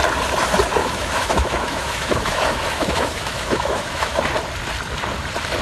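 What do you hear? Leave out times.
Splashing footsteps of a person wading fast through shallow lake water, an irregular run of sloshes that grows fainter as the wader moves away.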